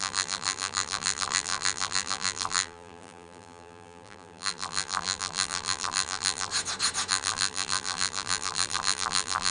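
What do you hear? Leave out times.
80-grit sandpaper on a flat Lexan block rubbed rapidly back and forth across the wooden heel of a guitar neck, a dry rasping scrape. It comes in four long runs of strokes with short pauses between. The heel is being sanded down for a neck reset.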